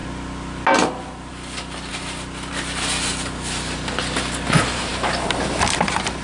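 Handling of a cast iron frying pan as it is picked up and set on a wood stove: a sharp knock about half a second in, scattered clicks, and a quick clatter of taps near the end. The sound then cuts out completely for about a second.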